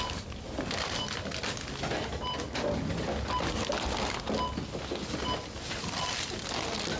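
Supermarket checkout ambience: barcode scanners at the tills beep with short high beeps about once a second, irregularly, over the rustle and crinkle of bags and packaging.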